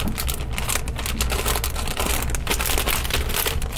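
Plastic wrap crinkling as hands press and smooth it flat, with quick, irregular crackles throughout.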